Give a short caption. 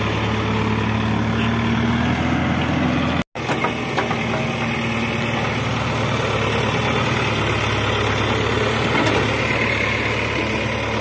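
Case 770EX backhoe loader's diesel engine running steadily, its speed stepping up and down a few times as the machine works and drives.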